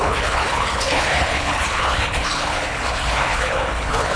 Valenciennes, France - Underground river
The Rhonelle underground river, below the Valenciennes city. Distant sounds of the connected sewers, rejecting dirty water into the river.
24 December, 11:30